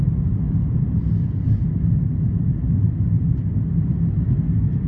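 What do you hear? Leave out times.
Steady low rumble of engine and airflow noise inside the cabin of an Airbus A330-300 with Rolls-Royce Trent 700 engines, on its approach to land. A few faint small clicks come through now and then.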